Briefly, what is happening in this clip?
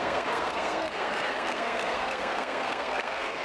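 Steady murmur of a large crowd, many voices talking over one another in a big hall.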